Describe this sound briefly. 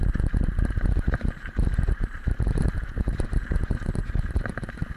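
Mountain bike rolling over a gravel road: a continuous rumble and rattle of the tyres crunching on loose stones and of the bike jolting over them, with many small knocks.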